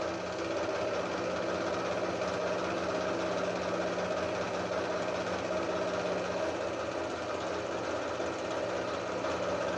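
Scroll saw running steadily at a turned-down speed, its fine blade stroking rapidly up and down as it cuts through acrylic sheet; the low speed is set to keep the acrylic from melting back together behind the blade.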